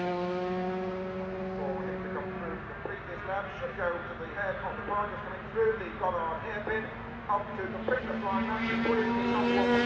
Castle Donington, UK - British Motorcycle Grand Prix 2002 ... 125 ...
British Motorcycle Grand Prix ... 125 qualifying ... one point stereo mic to minidisk ... commentary ... a young Danny Pedrosa with a second on the grid ..?
Derby, UK, 12 July 2002, 13:15